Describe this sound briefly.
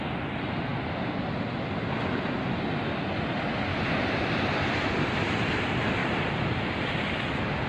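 Large ocean waves breaking and washing over a rocky reef shelf: a steady rush of surf.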